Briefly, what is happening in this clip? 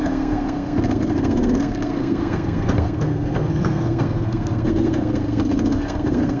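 1982 Fantic 240 trials bike's single-cylinder two-stroke engine running at low revs while it picks its way slowly over rocks and dirt, the revs rising and falling briefly a few times as the throttle is worked.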